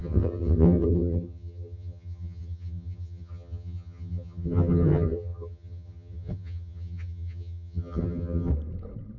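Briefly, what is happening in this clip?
Water heard through a camera held under water.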